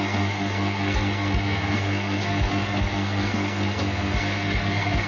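Value rotary-vane vacuum pump running steadily: an even low hum with a thin high whine above it.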